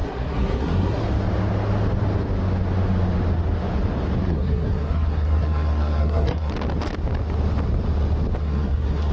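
Wind buffeting the microphone of a camera on a moving car, over the steady low hum of the car's engine and tyres on the road.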